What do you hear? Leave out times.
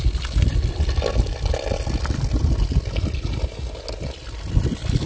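Water pouring and trickling steadily from a spring pipe and hose, with uneven low rumbling that comes and goes underneath.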